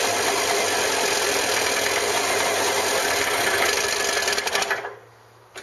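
Goggomobil T250's two-stroke engine running, then stumbling and cutting out about five seconds in. A single click follows.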